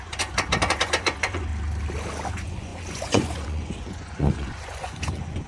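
A vehicle engine idling as a low steady hum, with a quick run of small clicks about half a second in and a few single knocks later on.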